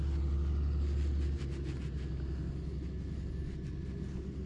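Low, steady rumble of wind buffeting the microphone in an open field, easing a little about one and a half seconds in. Faint scratching of gloved fingers rubbing soil off a freshly dug coin sounds under it.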